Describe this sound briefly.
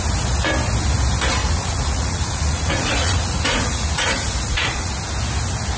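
Metal spatula scraping and clicking against a flat-top griddle as vegetables are stirred and turned, with a handful of sharp scrapes spread through. Under it runs a steady sizzle of the vegetables frying on the hot griddle.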